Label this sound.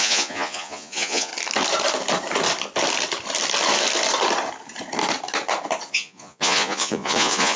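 plastic bag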